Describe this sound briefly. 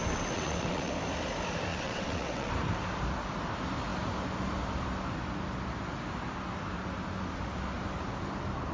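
Steady road-vehicle noise with a low engine hum.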